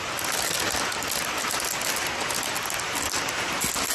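Bubble wrap and small plastic parts bags crinkling and rustling as they are handled, with a louder burst of crackling near the end.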